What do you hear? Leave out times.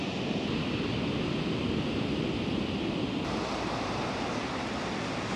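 Large ocean waves breaking in a steady rushing wash, with wind noise on the microphone.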